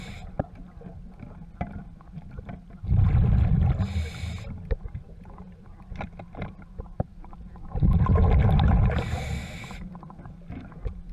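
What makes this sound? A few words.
diver bubbles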